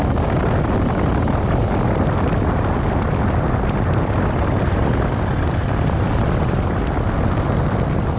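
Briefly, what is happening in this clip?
Wind rushing and buffeting over a rider-worn camera's microphone during a fast zipline descent, with the zipline trolley running along the steel cable as a steady high whir.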